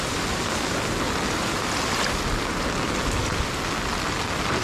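Steady rush of a flood-swollen river mixed with falling rain, with wind buffeting the microphone as a low rumble.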